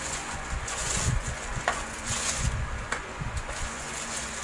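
Handling noise from a plastic Wi-Fi modem being turned over in the hands, with soft thumps and a couple of light clicks about two and three seconds in, over a steady low hum.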